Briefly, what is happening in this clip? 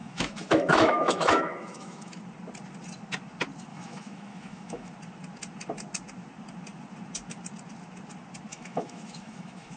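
Small clicks and taps of plastic miniature parts being handled and fitted together.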